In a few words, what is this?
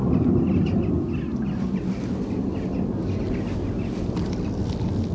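aircraft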